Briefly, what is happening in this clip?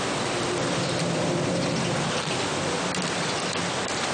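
A few faint, scattered clicks from a stainless-steel braided hose and its AN fitting being handled, over steady background hiss.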